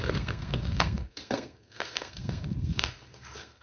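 Plastic bubble-wrap parcel crinkling and crackling as it is cut open with a utility knife and handled, in two spells of rustling with sharp clicks.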